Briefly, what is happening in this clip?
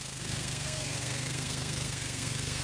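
Engine of a long wooden river boat running steadily under way, with the hiss of water spray from its propeller wash.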